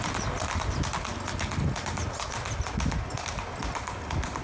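A horse cantering on a road: a quick, irregular run of hoofbeats, several strikes a second.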